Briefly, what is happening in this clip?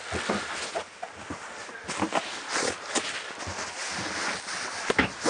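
Upholstered foam dinette cushions being lifted, set down and pushed into place to form a bed: a run of irregular soft thumps and fabric rustling.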